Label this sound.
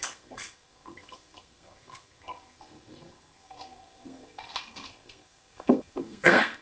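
coughing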